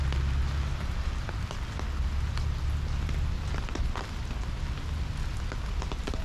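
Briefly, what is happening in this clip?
Rain falling steadily.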